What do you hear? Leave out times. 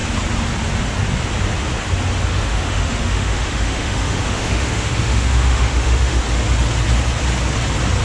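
Steady rushing noise of water running and falling over artificial rocks into a garden pond, with a low, uneven wind rumble on the microphone.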